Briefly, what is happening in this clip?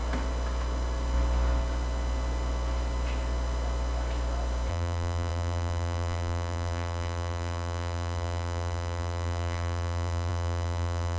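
Steady low electrical hum with thin steady tones above it, and a few faint clicks scattered through.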